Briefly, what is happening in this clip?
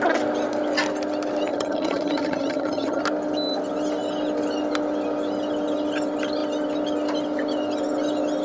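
A steady electrical hum with a few soft clicks and rustles as a braided cord is handled and pushed through a hole.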